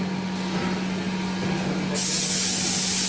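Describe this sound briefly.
Electric heat gun running with a steady hum and rush of air, drying flock adhesive on a T-shirt.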